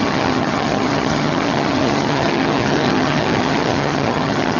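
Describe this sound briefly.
Automatic rollover car wash running: spinning brushes scrubbing a car amid water spray, a steady wash of hissing noise.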